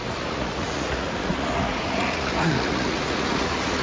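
Ocean surf washing in and out among the boulders of a rock jetty: a steady rushing wash of water.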